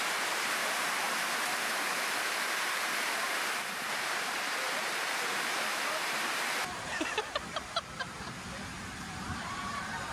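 Torrential tropical rain pouring down, a steady, even hiss. About six and a half seconds in it cuts abruptly to a different scene with deeper background noise and a run of short sharp clicks and knocks.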